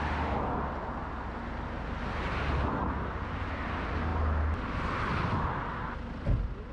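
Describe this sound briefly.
Cars passing on a highway: three swells of tyre and engine noise rise and fade one after another over a steady low engine rumble.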